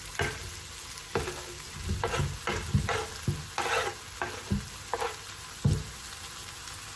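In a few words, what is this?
wooden spoon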